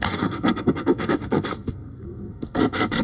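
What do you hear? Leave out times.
Coin scratching the coating off a lottery scratch-off ticket in quick short strokes.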